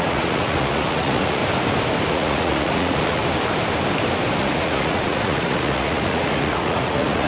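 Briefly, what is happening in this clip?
Rushing water of a shallow, rocky mountain stream flowing fast over stones: a steady, even rush.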